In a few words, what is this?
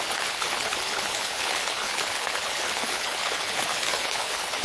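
ambient noise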